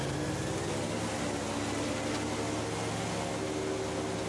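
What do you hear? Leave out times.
Airboat's engine and propeller running loud and steady, the engine speed dropping and climbing back several times as the boat crosses the ice.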